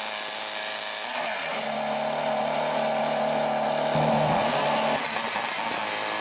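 Subaru Impreza WRC S14's turbocharged flat-four rally engine running at a steady idle, its note dipping and recovering briefly twice.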